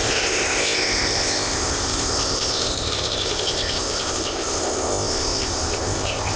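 Outdoor ambience of insects chirping steadily, with a falling bird-like call about half a second in and a quick run of high ticks around three seconds in, over a low steady hum.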